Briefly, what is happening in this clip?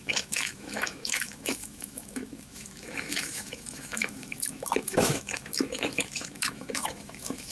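Close-miked biting and chewing of crispy-coated KFC fried chicken: irregular crunches and mouth clicks.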